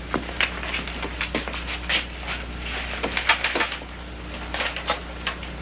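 Wicker basket creaking and crackling as it is handled and carried, an irregular run of sharp clicks.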